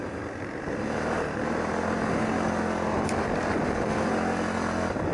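ATV engine running steadily while the quad rides along a dirt and gravel road, with a single short click about three seconds in.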